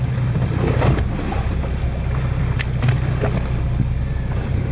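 A fishing boat's engine hums steadily and low, under the rush of wind and sea water along the hull. Two brief sharp sounds come through about one and three seconds in.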